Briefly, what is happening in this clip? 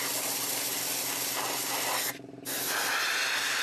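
Airbrush spraying paint onto a model in long passes.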